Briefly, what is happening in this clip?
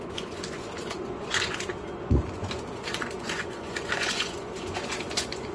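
Paper butter wrapper crinkling and rustling as a stick of butter is unwrapped and cut.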